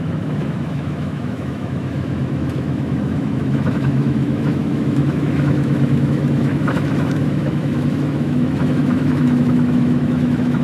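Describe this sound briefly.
Heavy truck's diesel engine running steadily on the road.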